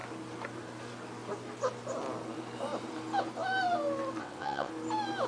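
Six-week-old puppies whimpering: a series of short, high whines from about one and a half seconds in, several sliding down in pitch.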